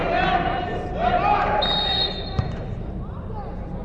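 A basketball being dribbled on a hardwood gym floor, with players' shouted calls echoing in the hall. There is a brief high squeal near two seconds in, after which it quietens.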